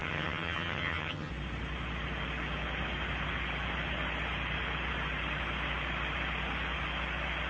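Steady hiss of static on an open radio communications channel from the Soyuz spacecraft, with two sharp clicks just before the end as the channel keys up for a crew report.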